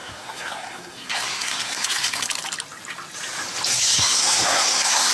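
Herbal plant juice being poured and splashing: a thin trickle at first that grows into a louder, steadier pour about three and a half seconds in.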